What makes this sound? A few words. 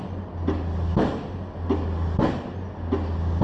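pile driver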